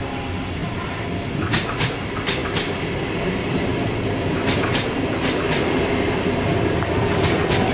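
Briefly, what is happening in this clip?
NSB Class 70 electric multiple unit passing.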